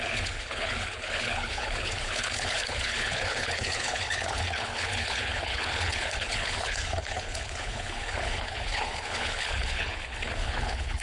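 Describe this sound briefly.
Drop-bar mountain bike riding a rocky dirt trail: tyres crunching over gravel and rock, with the bike rattling and clicking over the bumps, over a steady low rumble.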